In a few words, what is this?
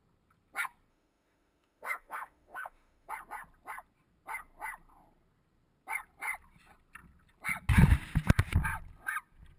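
dog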